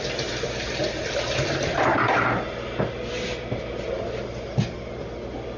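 Kitchen clatter at the counter and sink: dishes and cups knocking, with water running at the sink under it. The clatter is loudest about one and a half seconds in, and there are single sharp knocks about two and a half and four and a half seconds in.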